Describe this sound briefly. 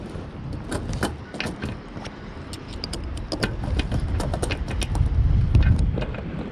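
Mainsail cars and batten fittings clicking and knocking against the mast track as they are worked onto it by hand.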